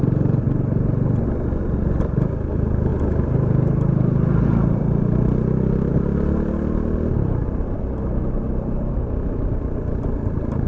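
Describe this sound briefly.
Kawasaki Dominar 400 UG single-cylinder engine through its stock exhaust, heard from the rider's seat while riding. The revs climb and drop several times.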